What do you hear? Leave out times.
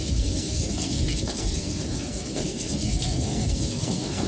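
A group of children doing body percussion.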